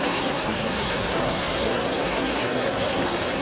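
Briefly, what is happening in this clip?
Long freight train of tank cars and hoppers passing close by at speed: a loud, steady rolling noise of steel wheels on the rails with a steady ringing hum.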